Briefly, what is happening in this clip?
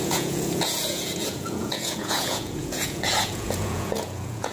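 Metal spatula scraping and knocking against a steel wok, over the sizzle of shallots, garlic, shrimp paste and sausage frying in oil.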